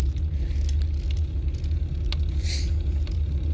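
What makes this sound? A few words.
bicycle tyres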